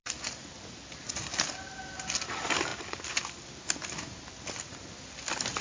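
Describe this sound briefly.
Sticks scraping and knocking through a bed of charcoal embers, with scattered rustles, scrapes and light clicks that come in two busier spells.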